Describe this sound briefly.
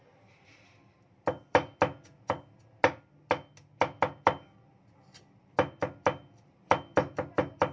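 Cleaver chopping garlic on a thick wooden chopping block.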